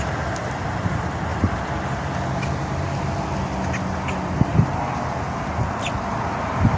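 Boat-tailed grackles giving short, sharp call notes, scattered several times, over a steady hiss of outdoor background noise with a few low thumps.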